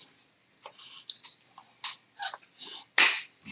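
Hands slapping and tapping against each other and the body while signing, a series of faint irregular clicks with one sharp slap about three seconds in, the loudest.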